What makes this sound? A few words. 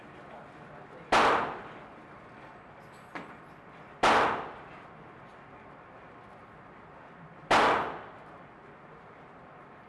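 gunshot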